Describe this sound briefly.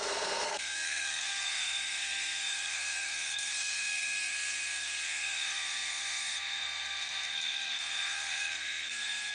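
Air spray gun spraying catalysed high-build primer.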